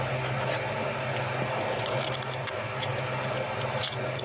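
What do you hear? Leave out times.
Steady low hum and hiss of an indoor recording.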